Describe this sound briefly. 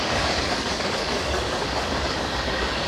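Freight train cars (tank cars and covered hoppers) rolling past close by, their steel wheels on the rail making a steady, continuous noise with clicking over the rail joints.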